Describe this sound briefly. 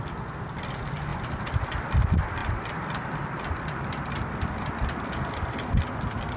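A thin wooden stick stirring pH buffer powder into water in a small plastic cup, with a few dull low knocks now and then over a steady faint hiss.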